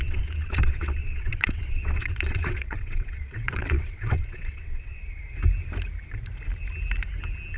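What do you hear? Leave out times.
Small waves slapping and splashing against the hull of a Lintel IOM radio-controlled sailboat under sail, giving frequent irregular knocks, over a steady high hiss and a low wind rumble on the deck-mounted microphone.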